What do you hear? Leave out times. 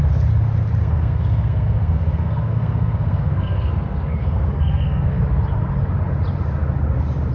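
Low, steady rumble of a vehicle engine.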